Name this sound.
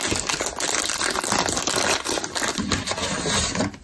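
plastic packaging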